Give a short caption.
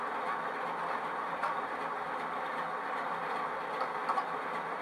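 Hornby Class 08 shunter model's DCC sound decoder (Legomanbiffo sound file) playing a diesel engine idling steadily through a small bass-enhanced speaker.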